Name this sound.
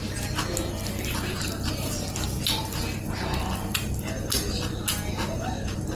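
crispy crepe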